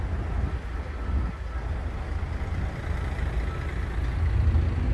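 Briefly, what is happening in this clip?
Steady low rumble of motor traffic and idling vehicles on a city street.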